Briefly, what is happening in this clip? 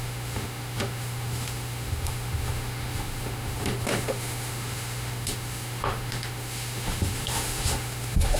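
Screwdriver clicking and scraping on the metal case of an aircraft flight recorder as its cover screws are worked out, with scattered knocks of the box and tool on a wooden table.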